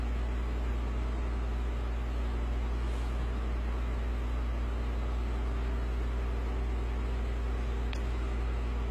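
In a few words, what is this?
hum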